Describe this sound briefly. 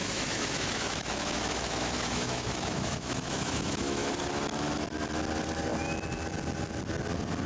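Piaggio Hexagon scooter engine running on the move, its pitch falling as it slows and climbing again as it speeds up, over a steady rush of wind and road noise.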